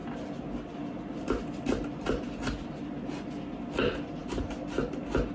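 Kitchen knife chopping garlic on a cutting board: four even strokes about two and a half a second, a short pause, then five more.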